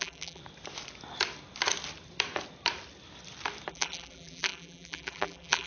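Chopsticks clicking and scraping against a plate as a heap of chicken noodles is tossed and mixed: a run of irregular light taps.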